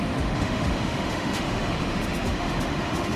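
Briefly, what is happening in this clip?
Steady rush of surf and wind at the beach, unchanging in level, with a few faint ticks scattered through it.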